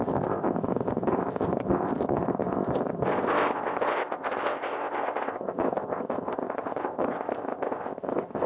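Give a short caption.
Wind buffeting the camera microphone.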